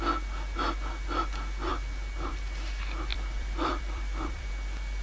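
A person voicing a monkey puppet with short, breathy panting grunts, about two a second, over a steady low electrical hum.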